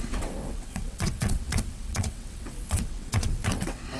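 Computer keyboard being typed on: about ten quick key clicks, starting about a second in, as a short word is entered.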